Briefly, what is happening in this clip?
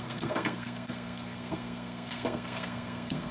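A few light clicks and taps as a Naze32 flight controller board with soldered pin headers is handled and set down on a workbench.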